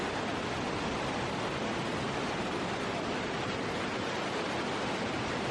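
Water cascading down the stepped stone terraces of a large outdoor fountain: a loud, steady rush of falling and splashing water.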